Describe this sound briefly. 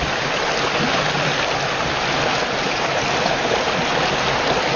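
Running water from a small stream and waterfall splashing over rocks: a steady rushing noise.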